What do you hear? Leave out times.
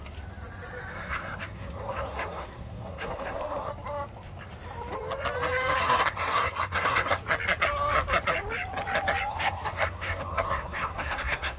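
Backyard hens clucking.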